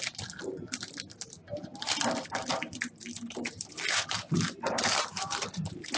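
Foil trading-card packs being torn open and handled: irregular crinkling and tearing rustles, the loudest about a third of the way in and again near three-quarters through.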